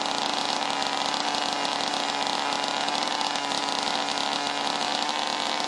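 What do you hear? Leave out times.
Two-stroke chainsaw engine running steadily at speed while it powers a popcorn popper mounted on the saw.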